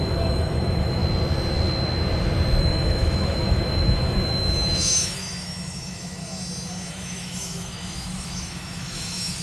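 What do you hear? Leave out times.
A loud low rumble.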